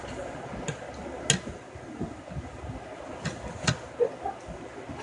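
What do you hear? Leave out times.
Metal spoon and fork clinking and scraping against a ceramic plate while eating rice.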